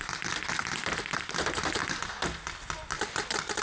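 Paintball markers firing, a rapid, uneven string of sharp pops.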